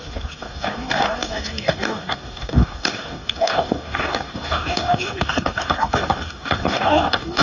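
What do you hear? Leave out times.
Cricket net practice: sharp, irregular knocks of the ball being bowled and struck by the bat, over scattered background voices and a low steady rumble.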